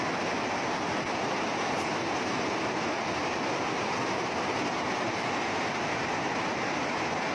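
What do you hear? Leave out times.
Steady rush of river water flowing over a rocky bed, an even hiss with no breaks.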